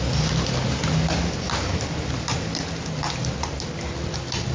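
Homemade jelly slime being poked and pressed by fingers on a board, giving scattered small sharp clicks and pops at irregular intervals.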